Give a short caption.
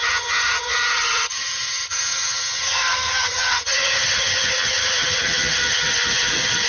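High-speed rotary tool with a carbide burr grinding out the turbine flange opening of a cast turbo manifold, porting it to match the turbo.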